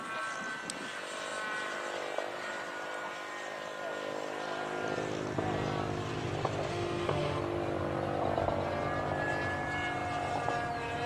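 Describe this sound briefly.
Radio-controlled model airplane's engine and propeller droning in flight, a high steady tone. It fades as the plane moves away.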